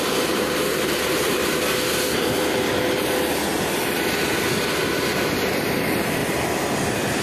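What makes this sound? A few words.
road roller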